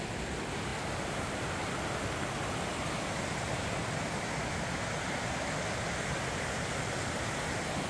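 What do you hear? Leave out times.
A creek rushing over rocks in small cascades: a steady, even rush of water.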